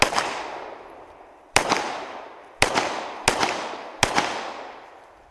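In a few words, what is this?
pistol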